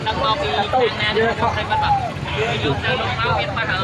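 Several people talking over one another, with a steady low rumble of road traffic underneath.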